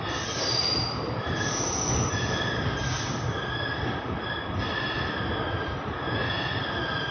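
Passenger coach rolling slowly out of a station with a steady rumble of wheels on the rails. A high, wavering wheel squeal comes and goes over the rumble.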